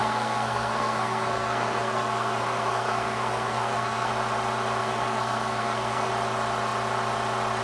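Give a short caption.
Bridgeport milling machine running steadily with an even hum while its spindle turns a boring bar with a high-speed steel bit, cutting out the plastic core of a Scotch-Brite deburring wheel to enlarge its bore.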